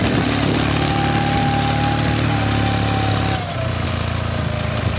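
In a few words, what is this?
tractor engine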